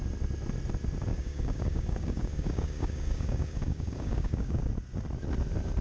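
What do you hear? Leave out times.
Triumph Thruxton's parallel-twin engine idling.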